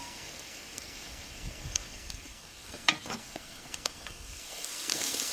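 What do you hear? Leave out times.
Food sizzling and crackling as it fries in a metal pan, with stirring.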